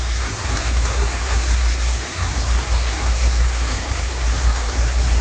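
Heavy rain falling on a wet street, a steady hiss with a low rumble underneath.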